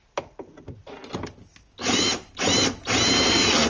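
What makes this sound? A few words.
cordless drill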